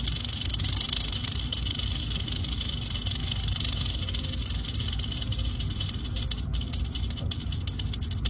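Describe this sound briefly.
Western diamondback rattlesnake (Crotalus atrox) rattling its tail in a continuous high buzz.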